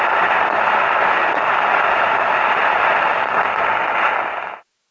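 Surface noise of an old record under a stylus: a steady, muffled hiss with scattered clicks and pops, two of them loud, that cuts off suddenly near the end.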